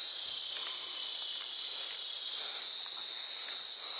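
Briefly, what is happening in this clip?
Loud, steady, high-pitched insect chorus.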